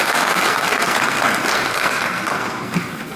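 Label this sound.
applause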